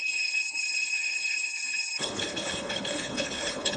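Metal lathe boring a steel flange, the cutting tool giving a steady high-pitched squeal. About two seconds in it switches to a slitting saw cutting a steel ring under coolant: a rougher cutting noise with a steady lower hum and rapid ticks.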